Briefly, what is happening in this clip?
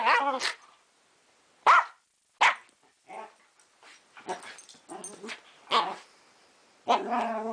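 Small terrier play-growling and barking under a blanket, in bursts of wavering, rumbling growls broken by short barks.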